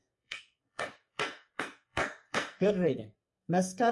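Finger snapping: six sharp snaps at an even pace, about two and a half a second, then a short voiced sound.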